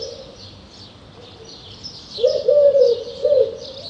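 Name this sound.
collared dove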